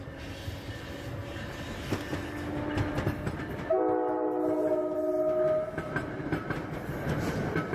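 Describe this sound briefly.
NJ Transit commuter train of multilevel coaches passing close by, growing louder as it approaches.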